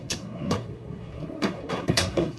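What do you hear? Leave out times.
Beyblade spinning tops in a plastic stadium, clacking against each other and the stadium walls in irregular sharp clicks.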